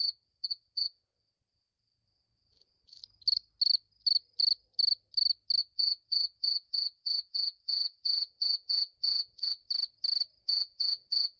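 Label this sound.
cricket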